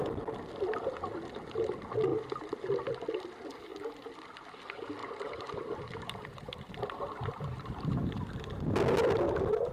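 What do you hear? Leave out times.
Underwater sound from a camera moving through the water: a steady gurgling water noise.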